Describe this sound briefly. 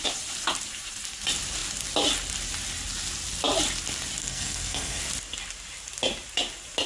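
Chopped shallots, garlic, dried anchovies and dried shrimp sizzling in oil in a wok while a metal spatula scrapes and taps against the pan.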